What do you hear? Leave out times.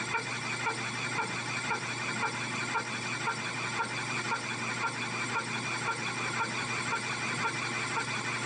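Metal lathe trepanning into a steel clutch plate with a round-insert boring tool: the cut gives a steady high-pitched tone over the lathe's running.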